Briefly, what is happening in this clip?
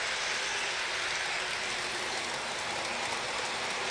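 O-scale model trains running on the layout: the steady rolling and gear-driven motor noise of the locomotives and cars.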